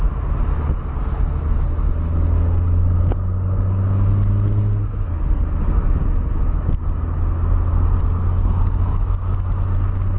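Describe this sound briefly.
Cabin sound of a 2008 VW Polo Sedan being driven in traffic: a steady engine and road drone whose pitch steps a few times as the car changes speed.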